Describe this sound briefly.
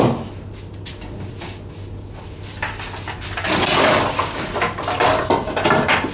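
Thin split firewood clattering and scraping as pieces are pushed into a brick wood-fired bread oven to fire it.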